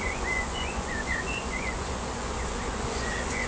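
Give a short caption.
A honeybee colony in an opened box hive buzzing steadily, thousands of bees covering the combs they are building.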